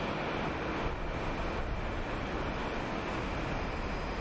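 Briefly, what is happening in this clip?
Steady loud airport roar with a constant high whine, and a few brief swells.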